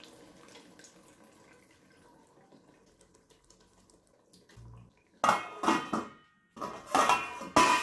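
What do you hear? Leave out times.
Cooking with steel pots on a gas stove.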